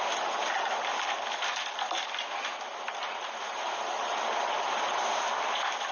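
A drink sucked through a straw and stirred in a metal tumbler: a steady rushing noise with scattered small clicks and rattles.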